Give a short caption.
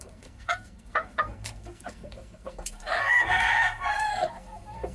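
Bantam chickens calling.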